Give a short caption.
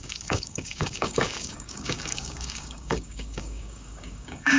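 Sticky, wet sounds of a fork working through sauce-coated Korean fire noodles.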